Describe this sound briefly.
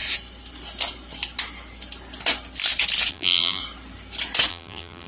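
Foil Pokémon card booster pack being torn and peeled open by hand.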